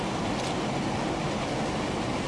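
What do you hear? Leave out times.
A vehicle pushing through floodwater.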